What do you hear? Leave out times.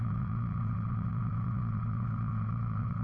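Motorcycle engine holding a steady cruising speed, its drone mixed with wind and road noise, unchanging throughout.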